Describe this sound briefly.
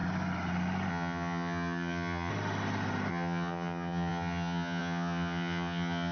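Mercedes-Benz Unimog truck's engine pulling through knee-deep water and mud, its revs rising and falling, with water rushing and splashing around the tyres.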